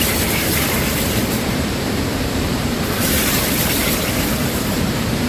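SodaStream carbonator injecting CO2 into its bottle of water: hissing, bubbling bursts each about a second and a half long, one at the start and another about three seconds in.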